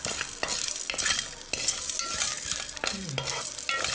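Whole cumin seeds, cloves and black peppercorns dry-toasting in a metal pot, sizzling while being stirred, with frequent sharp clicks and scrapes against the pot.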